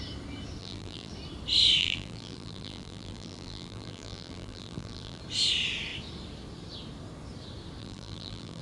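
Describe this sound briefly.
Wild birds chirping throughout.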